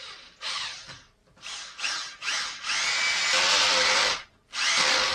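Corded electric drill driving a screw into a timber frame, run in several short stop-start bursts with the motor speeding up, then a longer, louder run. It stops briefly and runs once more near the end.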